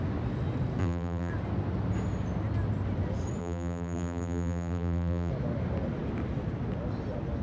paris, avenue des champs-elysees, traffic
afternoon traffic with pedestrians and a police siren
international cityscapes - topographic field recordings and social ambiences